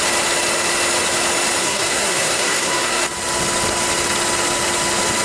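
Steady drone of aircraft engine noise with constant whining tones over a broad rush, with a brief dip about two and a half seconds in.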